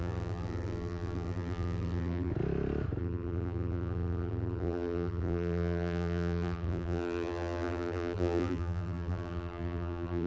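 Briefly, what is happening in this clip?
Dirt bike engine being ridden, its pitch rising and falling with the throttle, with several quick revs.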